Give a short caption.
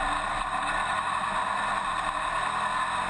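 Winged dirt-track modified race car's engine running hard, heard from inside the car, its pitch rising and falling over and over as it laps the track.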